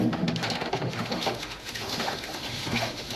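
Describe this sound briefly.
Rinse water splashing and sloshing in a plastic tray as the steel parts of a 1911 pistol are washed by hand, in irregular bursts with a few sharp knocks.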